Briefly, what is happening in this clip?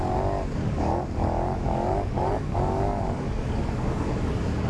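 KTM 1290's V-twin engine running under way, under heavy wind rush on the microphone.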